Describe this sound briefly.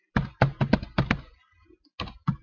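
Typing on a computer keyboard: quick runs of keystrokes in four bursts, with short pauses between them.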